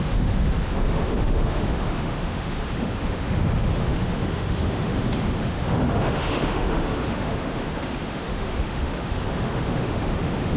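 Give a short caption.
Heavy rain pouring steadily, with thunder rumbling low underneath.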